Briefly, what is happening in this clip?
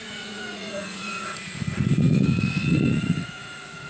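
Brushless electric motor and propeller of a small foam-board RC plane (Turnigy G10 870kv motor, 9.5x7.5 prop) whining faintly overhead, its pitch slowly wavering up and down.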